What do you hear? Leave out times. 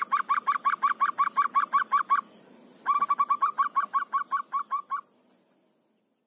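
Zebra dove (perkutut) cooing.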